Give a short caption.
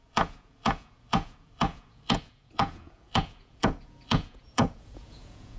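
Claw hammer driving a double-headed 8-penny nail into a wooden board.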